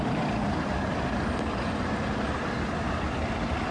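An LMS Stanier 'Black Five' steam locomotive approaching from a distance: a steady low rumble without separate exhaust beats.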